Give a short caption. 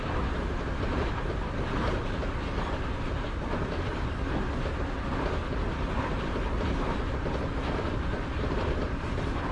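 Nankai airport express electric train running at speed, heard from just behind the driver's cab: a steady rumble of wheels on the rails with a low even hum and a few faint clicks over the rail joints.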